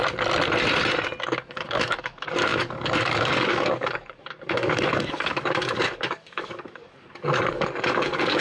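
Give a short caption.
Hydraulic floor jack being pumped to lift a trailer axle.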